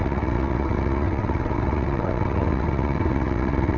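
Motoyama 150 motorcycle engine idling steadily at low revs.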